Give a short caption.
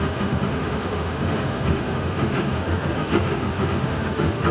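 Pen scratching in short, irregular strokes on drawing paper, faint under a steady background hiss.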